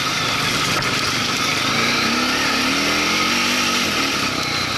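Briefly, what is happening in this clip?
Quad (ATV) engine running under way, its pitch rising and falling over and over as the throttle opens and closes.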